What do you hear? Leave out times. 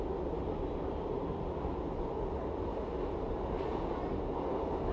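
Steady rumble of an R62A subway car running along the track, heard from inside the car.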